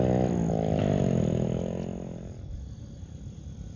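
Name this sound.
human voice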